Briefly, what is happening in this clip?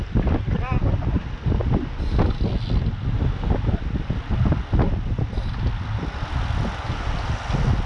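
Wind buffeting the microphone of a camera riding on a moving road bike, a loud, steady low rumble with constant gusty flutter.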